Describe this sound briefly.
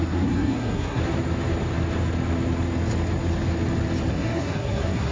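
A John Deere 630's two-cylinder engine running steadily under load while the tractor mows with a PTO-driven finish mower, a loud, continuous low engine note.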